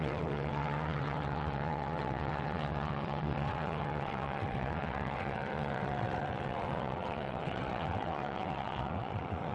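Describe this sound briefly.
Auster T.7 light aircraft's single piston engine droning as it flies past.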